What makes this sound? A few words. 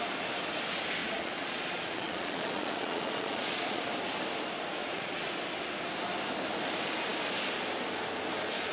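factory machinery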